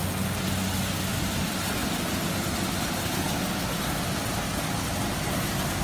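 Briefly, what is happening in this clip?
Kubota WRH1200 combine harvester running at close range while cutting corn stalks: a steady engine hum under a dense mechanical rushing noise from the header and threshing gear.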